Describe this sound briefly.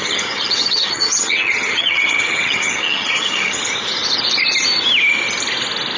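Recorded forest ambience, an iOS background sound: several birds chirping and giving short falling whistles, over a steady background hiss.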